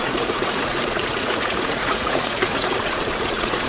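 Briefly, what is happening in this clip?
Small mountain stream trickling and splashing steadily over mossy rocks.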